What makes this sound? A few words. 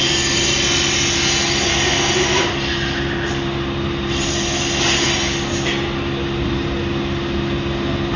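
machinery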